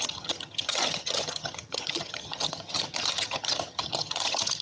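Wax-paper wrapper of an O-Pee-Chee hockey card pack crinkling and tearing as it is opened by hand, a dense run of small sharp crackles.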